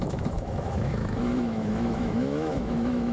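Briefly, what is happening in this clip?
Hero Xpulse 200's single-cylinder engine being ridden hard off-road, its pitch repeatedly climbing under throttle and dropping back.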